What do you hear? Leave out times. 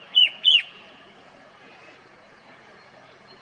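Male Himalayan shrike-babbler (the western Himalayan red-winged shrike-babbler) calling.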